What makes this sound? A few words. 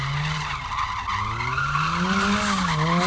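car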